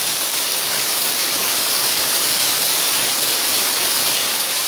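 Heavy rain pouring down steadily, a dense even hiss with no breaks.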